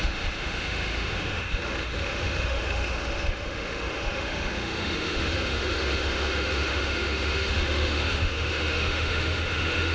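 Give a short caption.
Go-kart engine running at speed.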